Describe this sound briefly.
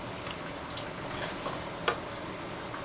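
A metal spoon scrapes and clinks against a large steel wok and bowl as a dry stir-fry of anchovies is mixed and scooped, with scattered sharp knocks over a steady kitchen hum.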